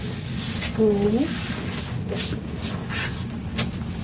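Hands rubbing and smoothing a sheet of cardstock onto a Cricut cutting mat: a hissy, sliding rub for about two seconds, then a few short paper rustles.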